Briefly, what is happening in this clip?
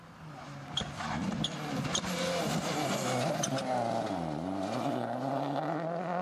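Ford Focus WRC rally car's turbocharged four-cylinder engine revving hard at full speed through the gears, its pitch climbing and dropping with each shift and falling as the car goes by. Several passes are joined together.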